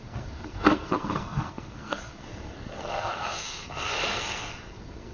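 A baby breathing with a small bowl pressed over his face: two drawn-out, hollow-sounding breaths into the bowl about three and four seconds in, after a few light knocks and clicks as the bowl leaves the tabletop.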